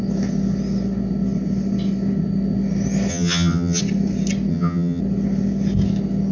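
A few sharp taps of a knife against a cutting board as a block of cheese is sliced, over a steady low hum.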